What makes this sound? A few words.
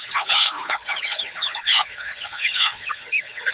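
chicken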